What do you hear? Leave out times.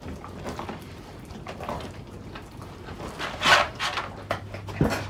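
Metal tins and steel bowls clattering and clinking in a plastic tray, a dog's noise box, as a dog roots through them.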